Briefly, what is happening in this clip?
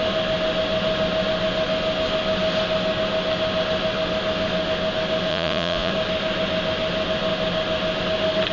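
Milling machine running a shop-made 8 1/4 inch fly cutter across a cast iron exhaust manifold flange, a steady whine with a fast, regular pulse as the single cutting tool strikes the metal on each turn.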